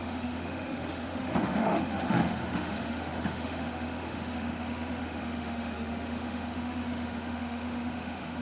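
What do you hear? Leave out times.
Diesel engines of a crawler excavator and a dump truck running with a steady hum.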